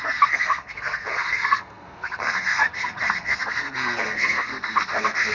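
A backyard poultry flock, geese among them, calling all at once in a dense, rapid chatter that dips briefly a little after one and a half seconds in. Low, falling goose calls come through in the last two seconds.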